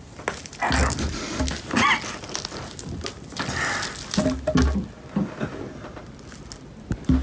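A banana being torn apart by hand, peel and flesh together: irregular soft tearing and squishing with small clicks, and a few soft thumps as chunks land on a wooden table.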